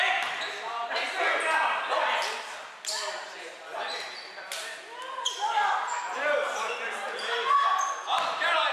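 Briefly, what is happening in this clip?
Indoor volleyball being played in a gymnasium: players' voices calling and talking, with repeated sharp smacks of hands on the ball and other sharp knocks, echoing in the large hall.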